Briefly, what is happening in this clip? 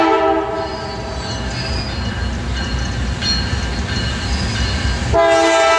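Horn of an approaching Norfolk Southern Dash 9-40CW diesel locomotive sounding two long blasts.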